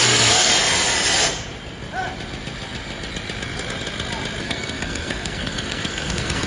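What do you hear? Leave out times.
Gas-powered rotary cut-off saw running loud, its engine note sinking as it comes off throttle.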